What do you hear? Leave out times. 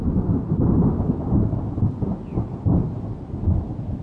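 A thunderclap that breaks suddenly.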